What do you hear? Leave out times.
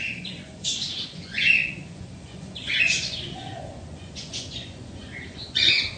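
Small birds chirping.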